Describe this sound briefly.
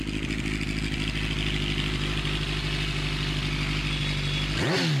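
A 2014 Kawasaki Ninja 1000's inline-four engine idling loudly through aftermarket GPR slip-on exhausts.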